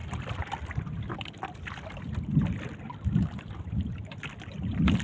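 Water lapping and gurgling against the hull of a small wooden outrigger canoe, with scattered small knocks.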